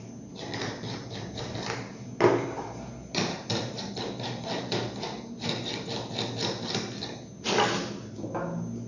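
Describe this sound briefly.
An LED bulb's threaded screw base turning in a plastic lamp socket.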